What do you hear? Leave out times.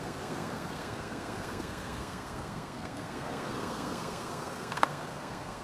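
Steady rush of a rocky brook and its falls.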